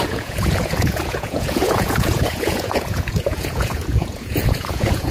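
Wind gusting over the microphone, an uneven low rumble that rises and falls, with small waves lapping at the riverbank.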